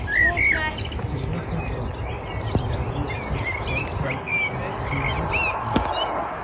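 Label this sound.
bird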